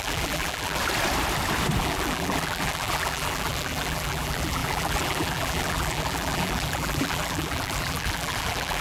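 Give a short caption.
Small sea waves lapping and washing against rocks at the water's edge.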